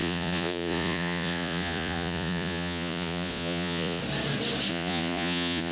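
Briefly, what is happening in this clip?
Steady hand rubbing or scrubbing on a floor surface.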